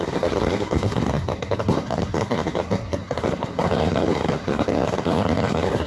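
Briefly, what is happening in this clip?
A long string of firecrackers hanging beneath a hot-air balloon bursting in a rapid, continuous crackle.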